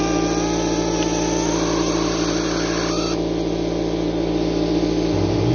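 A handheld power scribe buzzing steadily as its tip chips rock away from an ammonite fossil; the upper part of the buzz drops away about halfway through.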